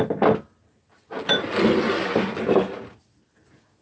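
Ceramic rice bowls and a serving plate being set down and slid across a wooden dining table: a short clatter, then a scrape of about two seconds.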